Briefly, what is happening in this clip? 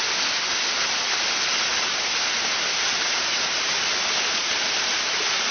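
Small mountain waterfall: a steady rush of falling water, even and unbroken.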